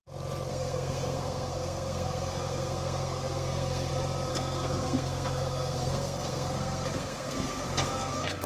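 Diesel engines of a JCB 3DX backhoe loader and a tractor running steadily under work. Near the end the engine note shifts and a short burst of metallic clanking is heard.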